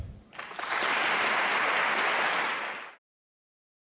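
Audience applauding, starting about half a second in and holding steady, then cut off abruptly just after three seconds.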